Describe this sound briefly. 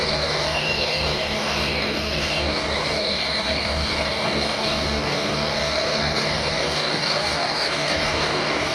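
Diesel engines of an asphalt paver and the tipper truck feeding it, running steadily at the paving site.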